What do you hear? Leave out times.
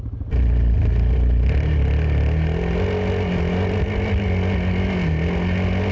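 Quad bike (ATV) engine running under way off-road, its pitch repeatedly rising and falling as the throttle is worked, with rattling from the machine.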